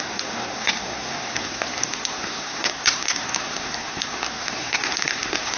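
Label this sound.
campfire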